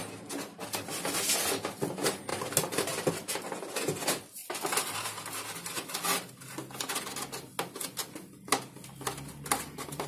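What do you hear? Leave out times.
Hands rubbing, pressing and handling XPS foam (Depron) model-airplane parts, making irregular rubbing and scratching noises with occasional sharp clicks.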